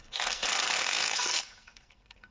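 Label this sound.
impact driver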